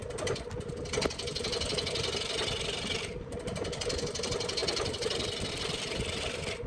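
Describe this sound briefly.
Wood lathe running with a steady motor hum while a gouge cuts a large spinning wooden blank, a continuous scraping hiss of shavings coming off.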